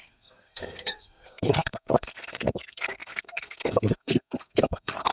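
Plastic garden rake scraping through loose, dry soil in a run of irregular strokes.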